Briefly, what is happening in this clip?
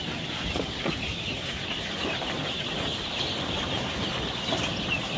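A large flock of 12-day-old chicks peeping continuously: many overlapping high-pitched peeps merging into a steady chorus.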